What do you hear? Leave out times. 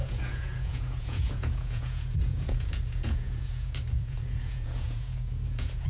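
Three-week-old kittens giving a few faint, brief high mews, with scattered soft clicks and knocks from them moving about on the mat, over a steady low hum.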